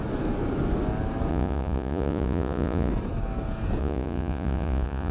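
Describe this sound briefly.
Snowmobile engine running under way, its pitch rising and falling again and again as the throttle is worked, over a steady rush of wind and track noise.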